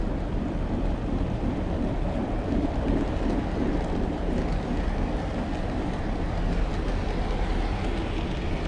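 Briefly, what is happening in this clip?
O-gauge model freight train rolling past on three-rail track: a steady rumble of the cars' wheels on the rails, with a few faint clicks.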